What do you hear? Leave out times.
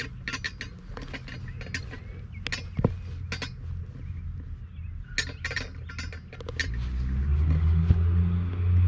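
A metal sod plug cutter driven into dry soil by foot and worked back and forth: repeated clinks, knocks and gritty scrapes of metal against dirt.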